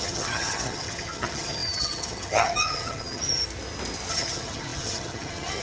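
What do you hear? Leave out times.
Penned huskies barking, yipping and whining in a chorus of short high calls.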